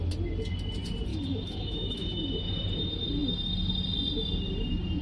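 Domestic pigeons cooing: low, wavering coos repeated one after another. A thin, steady high tone runs over them from about a second in.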